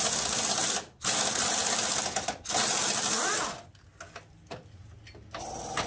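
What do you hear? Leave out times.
Impact wrench hammering bolts loose in three bursts.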